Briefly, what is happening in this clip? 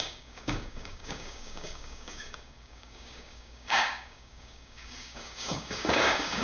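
A few sharp knocks and clicks.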